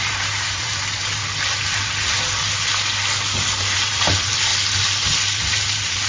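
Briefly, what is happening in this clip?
Squid pieces sizzling in hot olive oil and garlic in a non-stick frying pan as a silicone spatula stirs them, with a couple of knocks of the spatula against the pan.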